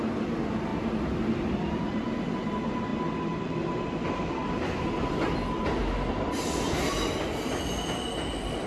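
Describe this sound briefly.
An R142/R142A New York City subway train rumbling along the track at close range.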